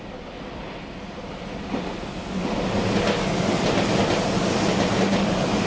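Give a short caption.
Tobu 100 series electric limited express approaching and running through a station at speed.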